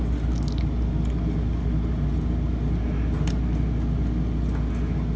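Steady low background hum, with a few faint clicks and rustles of hands handling wiring and plastic cable ties inside a desktop computer case.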